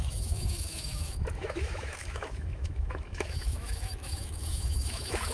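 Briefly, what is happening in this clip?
Steady low wind rumble on the microphone, with scattered water splashing from a hooked trout being played at the bank.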